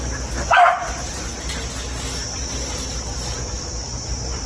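A dog barks once, about a second in.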